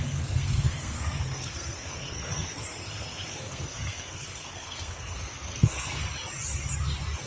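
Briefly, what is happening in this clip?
Outdoor ambience picked up by a phone microphone: wind buffets the mic in uneven low gusts over a steady hiss, with faint high chirping.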